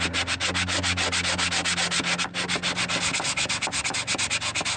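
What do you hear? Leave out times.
Hand sanding of cured Bondo body filler with 120-grit sandpaper wrapped on a wooden block.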